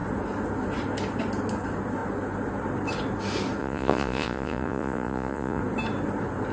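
A cloth rubbing the plastic blades of a small rechargeable fan, faint rustling with small plastic knocks and one sharper click about three and a half seconds in, over a steady low hum.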